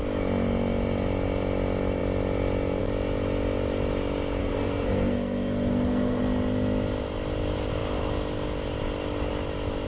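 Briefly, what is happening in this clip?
Honda Grom's 125cc single-cylinder engine through an aftermarket exhaust, heard from the saddle while riding at steady cruising revs.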